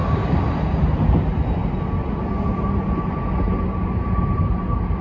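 Subway train approaching on elevated track: a steady low rumble of wheels on rail with a thin, steady high squeal that drops out just after the start and comes back about two seconds in.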